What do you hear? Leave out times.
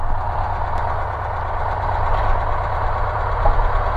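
1959 Cessna 150's four-cylinder Continental O-200 engine idling while the taildragger taxis, its propeller turning slowly; a steady, even low beat.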